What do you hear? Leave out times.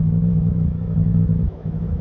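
Yamaha MT-09 motorcycle engine and exhaust heard from the rider's seat, running under changing throttle in traffic with several brief drop-offs.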